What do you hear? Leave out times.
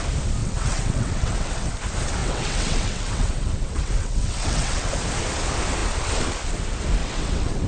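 Sea waves washing up onto a beach of rhodolith gravel.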